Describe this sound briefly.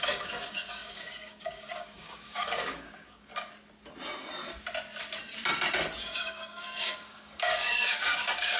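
Metal spatula scraping and clinking against a stainless steel frying pan, worked under a fried egg to lift it free, in several separate strokes with pauses between.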